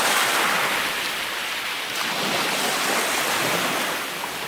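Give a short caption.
Ocean surf.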